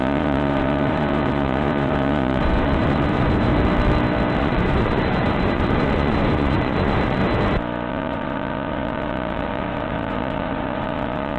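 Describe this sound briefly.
The RC plane's electric motor and propeller are droning steadily at constant throttle, a dense hum made of many fixed pitched tones.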